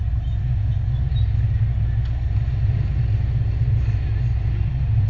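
Steady low rumble of an idling car engine, with motorcycles and tricycles moving around in street traffic.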